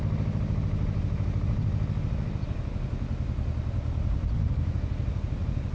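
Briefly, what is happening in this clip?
Goldoni 933 RS/DT tractor's Lombardini 914 diesel engine running steadily.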